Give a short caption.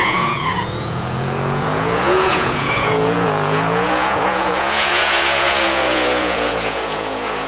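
Twin-turbo V8 Mustang drag car at full throttle down the strip, its engine pitch climbing in stages.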